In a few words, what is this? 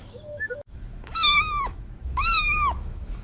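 geese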